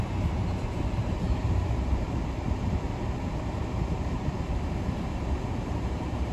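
Walk-behind snowblower running steadily while clearing a snowy driveway.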